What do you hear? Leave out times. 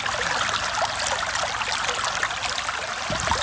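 Aquarium aerator's stream of air bubbles rising and breaking at the surface, a steady bubbling trickle of water. A few soft low thumps are heard a few times along the way.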